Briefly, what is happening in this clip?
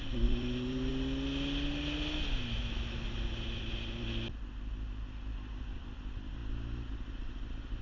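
Sport motorcycle engine accelerating up through the gears.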